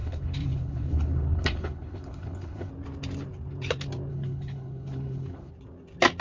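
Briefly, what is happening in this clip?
Sharp clicks and knocks from handling plastic and metal photocopier parts during disassembly.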